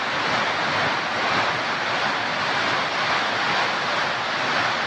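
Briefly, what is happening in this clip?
Heavy rain pouring down in a steady, dense hiss that holds unchanged throughout.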